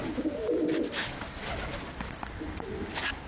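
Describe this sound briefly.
Dönek (Turkish tumbler) pigeons cooing in repeated low warbling phrases, with short scratchy bursts of noise now and then.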